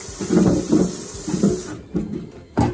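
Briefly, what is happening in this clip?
Tap water running onto a clear plastic container being rinsed in a stainless steel sink, with knocks and clunks of the container handled against the sink.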